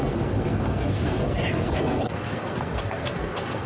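Suitcase wheels rolling over a tiled terminal floor amid busy echoing background noise. About two seconds in, the sound drops abruptly to a quieter outdoor background with scattered light footsteps.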